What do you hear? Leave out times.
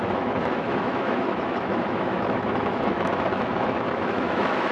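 Wind noise from the airflow rushing over the microphone of a camera mounted on a hang glider in flight: a loud, steady rush that dips slightly a few times.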